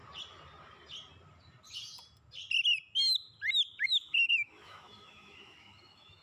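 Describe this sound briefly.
Oriental magpie-robin (kacer) singing.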